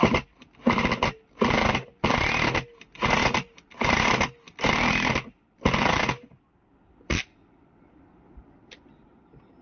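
DCA APL8 electric impact screwdriver driving a screw into a block of wood in short trigger bursts, about eight in a row, then one brief pulse about seven seconds in.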